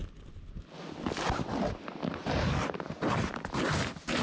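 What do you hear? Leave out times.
Irregular crunching and scraping of boots on snow-dusted ice.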